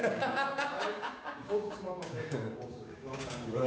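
A man chuckling and talking in low, broken phrases.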